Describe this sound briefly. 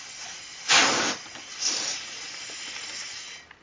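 Large clear plastic bag being handled and crinkled.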